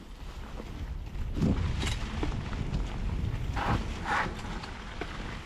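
Mountain bike rolling down a dirt singletrack over dry leaves, with a steady wind rumble on the microphone. There are a few short rattling knocks from the bike over bumps, the loudest a little under two seconds in and about four seconds in.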